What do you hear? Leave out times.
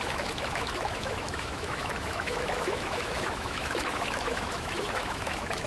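A river flowing gently: a steady rush of water broken by many small splashes.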